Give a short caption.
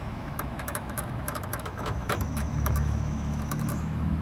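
Metal tool clicking and scraping against the terminals of a microwave oven's high-voltage capacitor and the steel chassis as the terminals are shorted. There is no snap of a discharge: the capacitor seems already discharged.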